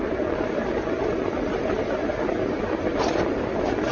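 Steady noise of a running car heard inside the cabin, with two brief sharp clicks or rustles near the end.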